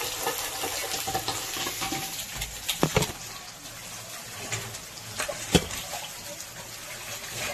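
Sliced onions and green chillies sizzling in hot oil in a kadhai, a steady hiss with a few sharp knocks around the middle.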